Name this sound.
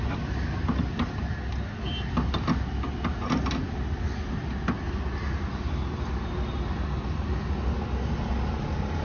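wrench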